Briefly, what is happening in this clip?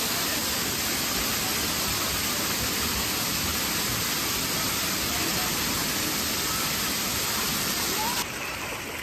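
Water pouring from splash-pad spouts and spray pipes and splashing onto the play deck.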